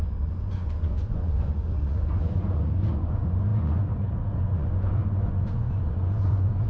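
Tram running along the track, heard from inside the car at its rear window: a steady low rumble with a few faint clicks.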